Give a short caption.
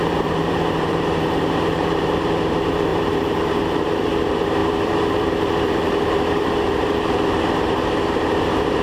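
Diamond DA40 single-engine aircraft's engine and propeller droning steadily at a constant pitch, heard inside the cockpit.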